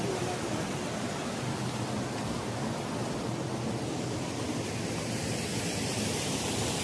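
Steady rush of a rocky mountain stream, water running fast over boulders.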